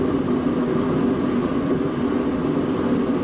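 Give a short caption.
Home-built waste oil burner, made from a fire extinguisher bottle, running hot and throttled up: the steady rush of the flame together with the hum of its small air blower, even and unbroken.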